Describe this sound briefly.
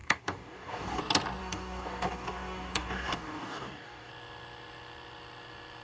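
A VCR loading a tape.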